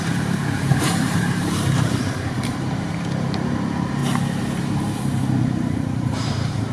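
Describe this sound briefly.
A steady low motor hum under a hissy outdoor background, with a few faint clicks.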